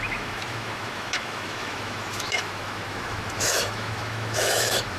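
Three short breathy mouth sounds of a person eating ramen, in the second half, over the steady rush of a river. Two light clicks come earlier.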